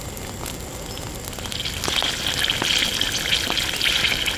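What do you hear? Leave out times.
Wood campfire crackling, with scattered sharp snaps and pops.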